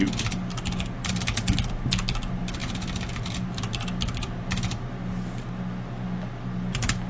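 Computer keyboard typing in several short bursts of clicks, with a steady low hum underneath.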